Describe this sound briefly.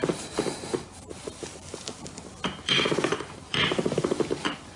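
Wooden rolling pin rolling out a sheet of fresh pasta dough on a countertop: several rolling strokes, each a rough rumble with knocks of the pin against the counter.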